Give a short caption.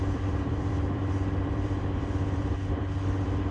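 Inside a Mercedes-Benz Citaro FL bus on the move: its OM906hLA 6.37-litre six-cylinder diesel engine runs at a steady pitch under tyre and road noise, with no gear changes or speed changes heard.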